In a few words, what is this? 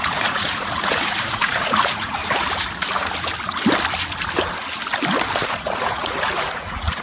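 floodwater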